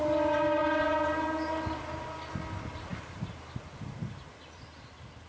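A diesel railcar's horn sounds one long note of about two and a half seconds, loud at first and then fading, over a low steady engine hum.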